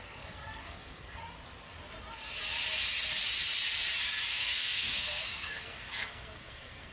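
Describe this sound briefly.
Passenger train rolling slowly out of a yard, with a low steady rumble and a thin high wheel squeal that comes and goes on the rails.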